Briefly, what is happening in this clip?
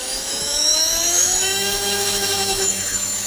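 Align T-Rex 450 Pro electric RC helicopter spooling up.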